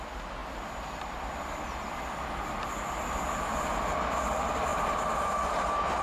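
Freightliner container freight train approaching on electrified main-line track, its rumble and rail noise growing steadily louder as it nears, with a faint high whine and a ringing tone building in the second half.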